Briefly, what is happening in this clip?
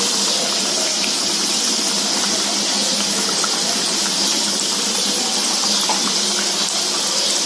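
Baati dough pieces deep-frying in hot oil in a steel kadhai: a steady, even sizzle of bubbling oil, with the oil fully heated over a medium-high flame.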